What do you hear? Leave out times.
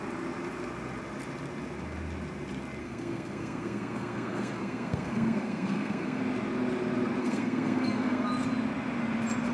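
Škoda 21Tr trolleybuses driving slowly past, their electric drive humming over a steady rumble of tyres and traffic.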